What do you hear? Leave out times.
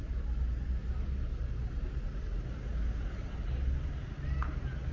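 Street ambience: a steady low rumble of traffic.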